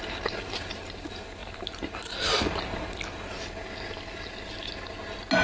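Soupy spicy instant noodles (mie nyemek) being slurped and chewed close to the microphone, with small wet clicks of chewing and a short, louder wet sound near the end.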